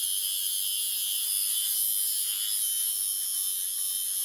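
Dremel rotary tool running steadily at speed with a 50 mm diamond disc grinding a carbide engraving graver: a constant high grinding hiss over a steady motor hum.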